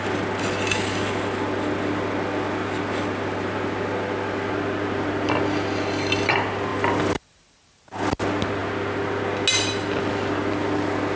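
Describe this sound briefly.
A metal knife and cake server cutting and lifting a slice of lattice quince tart.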